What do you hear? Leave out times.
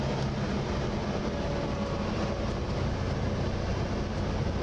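Volvo B7TL double-decker bus driving along, heard inside the bus. Its straight-six diesel runs with the loud, hoover-like whine of its cooling fan. The whine drifts slowly up and down in pitch over a steady engine drone.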